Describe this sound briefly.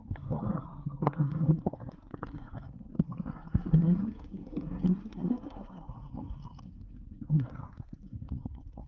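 Water gurgling and sloshing, heard muffled through a camera held underwater, with scattered clicks and knocks.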